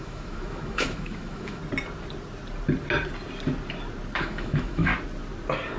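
Eating sounds: scattered short wet clicks and mouth smacks from eating pounded yam and okra soup by hand. One sharper clink comes about two and a half seconds in, as a ceramic bowl is set onto a plate.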